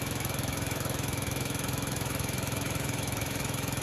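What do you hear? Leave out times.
1968 Cub Cadet 125's single-cylinder Kohler engine on a cold start, the first since last fall.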